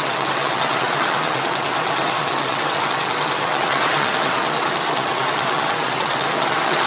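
Concrete mixer's single-cylinder diesel engine running steadily at an even speed.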